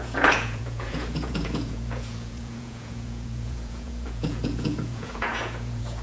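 Steady low electrical hum, with a few brief scratchy noises about half a second in and again a little past the middle.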